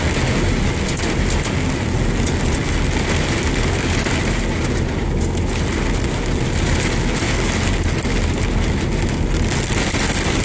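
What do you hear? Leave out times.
Heavy rain falling on a puddled, muddy yard: a steady hiss of rain full of fine crackling patter.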